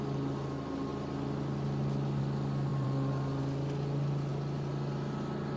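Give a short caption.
Honda GXV630 V-twin engine of a zero-turn riding mower running steadily at full throttle with the cutting deck's blades engaged.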